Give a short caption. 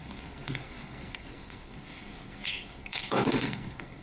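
Hard plastic toy wheel hubs and rubber tyres clattering as they are handled and set down in a plastic tub, a few sharp clatters between quiet stretches.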